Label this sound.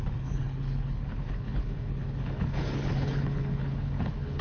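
garbage truck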